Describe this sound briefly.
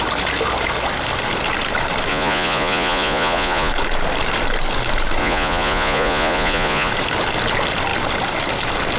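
Water running steadily.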